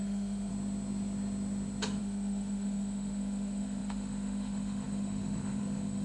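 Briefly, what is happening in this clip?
Steady, unchanging low hum of an aquarium pump, with a few faint clicks.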